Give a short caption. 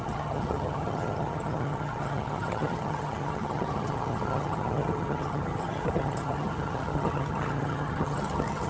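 City street ambience: a steady hum of road traffic, with a couple of brief knocks.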